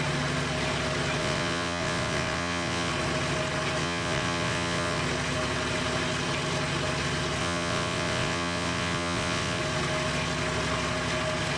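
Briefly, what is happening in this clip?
Jet JWL-1236 variable-speed wood lathe running free with no wood mounted: a steady motor-and-drive hum with a few constant tones.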